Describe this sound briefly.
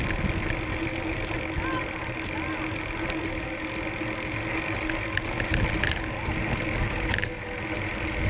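Mountain bike rolling downhill over a rocky dirt trail: wind rushing over the camera microphone with the tyres crunching on loose gravel, and scattered clicks and rattles as the bike jolts over stones.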